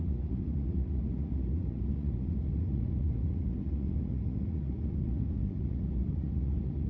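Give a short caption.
Steady low rumble in the cabin of a Boeing 737-800 while it taxis, its CFM56-7B engines at idle, with a faint steady hum over it.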